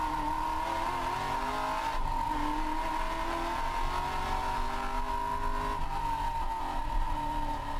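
Holden VK Commodore engine heard from inside the cabin during a sprint run, its pitch climbing under hard acceleration and dropping at gear changes about 2 and 6 seconds in. A steady high whine sits over the engine.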